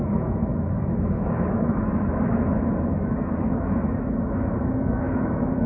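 Jet airliner flying over on approach to the airport, its engines a steady drone.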